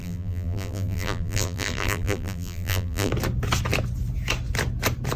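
Tarot deck being shuffled by hand: a quiet, irregular run of card flicks and taps.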